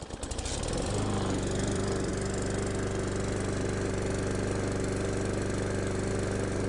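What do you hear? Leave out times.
Victa lawn mower's four-stroke engine starting.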